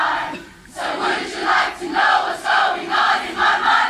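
A large school crowd shouting a war cry (kreet) in unison: one held shout, a short lull, then a run of short rhythmic chanted shouts at about two to three a second.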